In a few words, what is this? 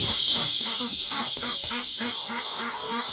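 duck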